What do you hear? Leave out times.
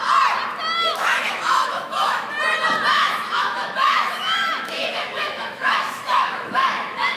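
Cheerleading squad yelling a cheer in unison.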